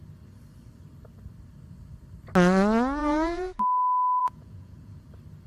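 Low rumbling background noise, then, about two seconds in, a loud rising buzzy tone with many overtones for about a second. It cuts straight into a steady high test-tone beep of about half a second, a TV 'please stand by' tone edited into a YouTube Poop.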